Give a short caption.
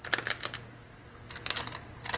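Duct tape being peeled off a hub motor's freewheel and crumpled by hand: a run of short crackling rustles at irregular intervals.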